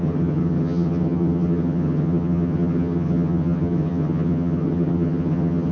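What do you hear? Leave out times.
Steady cabin noise of a Boeing 787-9 airliner in flight: a low, even rush of airflow and engine noise.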